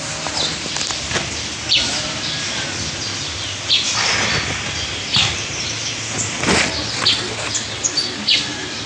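Small birds chirping in short, high chirps every second or so over a steady low background noise.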